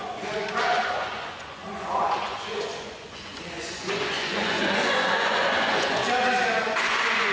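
Indistinct speech echoing in a large hall, then a sudden loud burst of noise near the end.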